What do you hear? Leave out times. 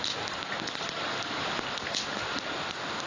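Dry straw and grass burning, a dense, steady crackling made of many fast little pops.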